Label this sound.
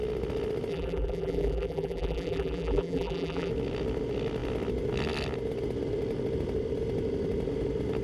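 kart engine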